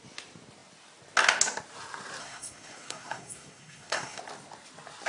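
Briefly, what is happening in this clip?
Plastic toy truck knocking and clattering on a tiled floor as a baby handles it: scattered sharp clicks and taps.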